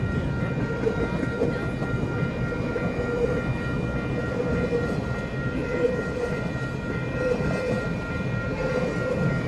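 Empty freight wagons rolling past close by, wheels running on the rails in a steady, heavy rumble. A steady high ringing tone sits over it.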